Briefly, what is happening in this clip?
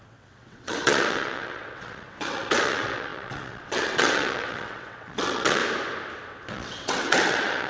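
Squash ball being hit back and forth.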